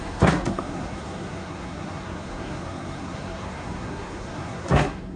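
Refrigerator door water dispenser filling a cup: a click as it starts, a steady stream of water for about four seconds, then another click as it stops.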